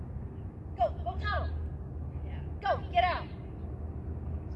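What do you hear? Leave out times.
A handler's short shouted calls to a dog running an agility course, scattered through the run over a steady low rumble.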